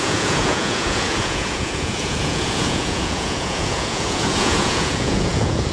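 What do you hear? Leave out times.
Small waves breaking and washing up a sandy beach.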